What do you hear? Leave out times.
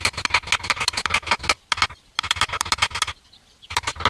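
Small hammer tapping lightly and quickly on the metal vial cover plate set in a wooden level, in four quick runs of taps with short pauses between them.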